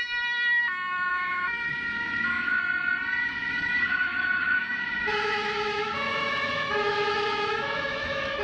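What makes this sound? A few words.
siren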